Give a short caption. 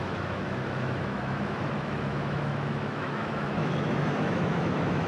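Turbocharged diesel pulling tractors running under full load.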